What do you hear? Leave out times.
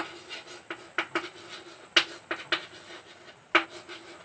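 Someone writing by hand: quiet short scratching strokes at irregular intervals, a dozen or so, with brief pauses between them.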